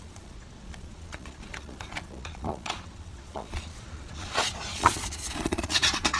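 Paper pages of a large hardback book being turned by hand. A few soft ticks of handling come first, then page-turning rustles and swishes in the last two seconds, which are the loudest part.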